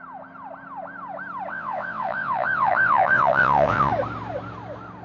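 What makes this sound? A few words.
siren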